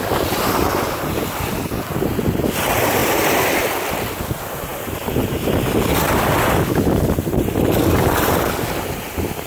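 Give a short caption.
Small waves washing up a sandy shore, with wind buffeting the microphone in irregular gusts.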